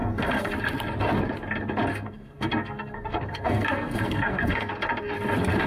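Wooden logs clattering and knocking against each other and the steel bunk as a Rottne F13-C forwarder's crane grapple sets a bundle of thin logs into the load space. Many sharp knocks in quick succession over a steady hum from the machine.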